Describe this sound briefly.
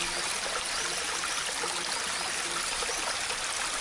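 Steady rushing-water ambience: an even, unbroken hiss of running or falling water, with faint low tones coming and going beneath it.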